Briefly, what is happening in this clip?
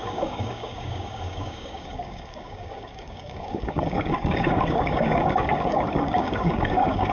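Scuba breathing through a regulator heard underwater.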